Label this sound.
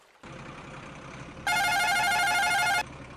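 truck horn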